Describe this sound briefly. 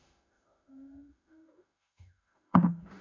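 A plastic milk jug and a drinking glass being handled and set down, with several knocks.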